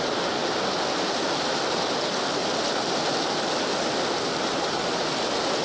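Steady rushing of fast-flowing Mississippi River floodwater swirling past submerged trees.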